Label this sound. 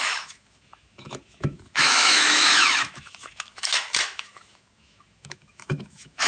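cordless screwdriver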